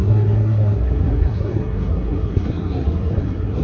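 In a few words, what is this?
bus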